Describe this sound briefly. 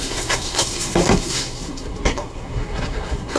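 Hands opening a trading-card box and handling a foil-wrapped card pack: scattered clicks and taps of cardboard.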